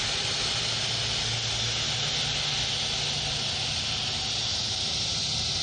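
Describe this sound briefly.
Airbus A330-300's Rolls-Royce Trent 700 jet engines running at taxi thrust as the airliner taxis past: a steady jet whine and rumble.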